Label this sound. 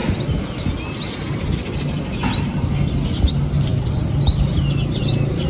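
bird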